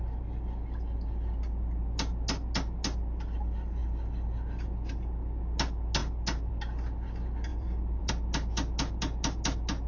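Sharp clicks from hands working at pots on a stovetop, in short runs of about three or four a second, over a steady low hum.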